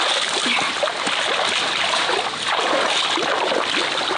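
Repeated splashing and sloshing of shallow, muddy pond water as a person wades and grabs at fish with her hands and a hand net, in quick irregular strikes.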